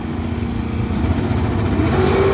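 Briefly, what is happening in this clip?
NHRA Super Stock drag cars idling with a low rumble at the starting line.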